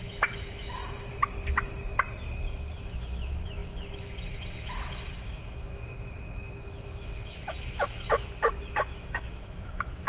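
Wild turkey calling: a few separate sharp notes in the first couple of seconds, then a quicker run of about six notes near the end.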